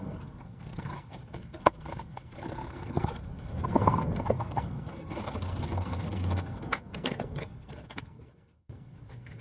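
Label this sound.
hand plane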